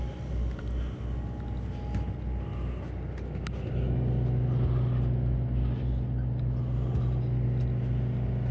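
Steady low drone of the boat's engine machinery heard from inside the cabin, with a deeper hum that becomes louder and steadier about three and a half seconds in. A few faint clicks and knocks sit over it.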